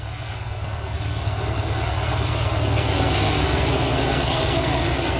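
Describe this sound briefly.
A freight train hauled by diesel locomotives goes by with a steady low rumble.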